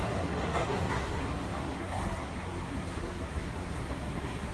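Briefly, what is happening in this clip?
TECO Line streetcar running along street track.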